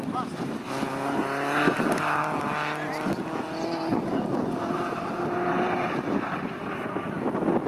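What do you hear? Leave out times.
Engines of BMW cup race cars running as the cars drive through a coned sprint course, heard from trackside.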